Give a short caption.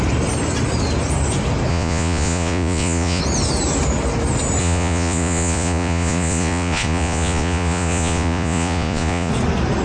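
Outdoor ambience: birds chirping over a steady low rumble.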